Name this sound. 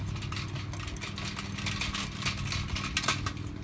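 engine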